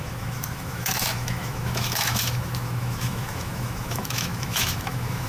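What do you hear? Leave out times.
Scattered light clicks and taps of small tools and plastic phone parts being picked up and set down on a workbench, about ten in all at irregular intervals, over a steady low hum.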